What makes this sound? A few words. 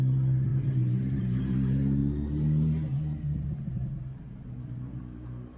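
vehicle engine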